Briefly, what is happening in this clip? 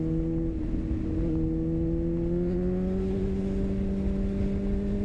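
2009 Honda CBR600RR's inline-four engine with a Leo Vince exhaust, running under way: the engine note climbs slowly and drops back several times with the throttle.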